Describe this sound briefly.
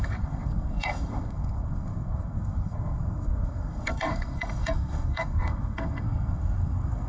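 Golf push cart rolling over fairway grass, with clubs clicking and clinking in the bag in short runs, over a steady low wind rumble on the microphone.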